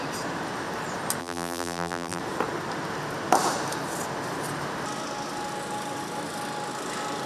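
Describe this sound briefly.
Outdoor ambience of a cricket net practice, a steady wash of background noise broken by sharp knocks of cricket balls being struck.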